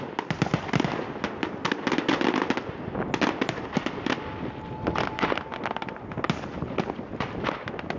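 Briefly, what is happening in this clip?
Aerial firework shells bursting in quick succession.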